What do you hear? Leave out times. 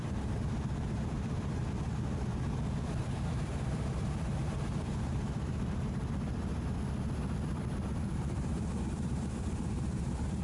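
Diesel engine of a Moskva-type river pleasure boat running steadily while underway at about 14 km/h, heard on board as a constant low drone with an even rushing noise over it.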